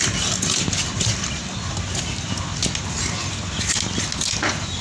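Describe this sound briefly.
Fish being cut on a boti, a curved floor-standing blade: irregular sharp scraping clicks as the blade goes through scales and bone.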